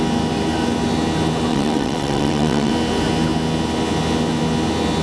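Steady drone of a Boeing 737-800's CFM56-7B turbofan engines heard inside the cabin over the wing, climbing out after takeoff. A rush of air carries several steady hums and whines.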